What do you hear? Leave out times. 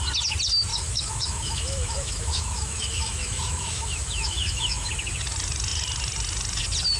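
Night-time wildlife calls: small animals chirping over and over against a steady low rumble.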